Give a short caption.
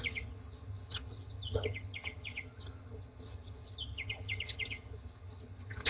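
Forest insects droning steadily and high.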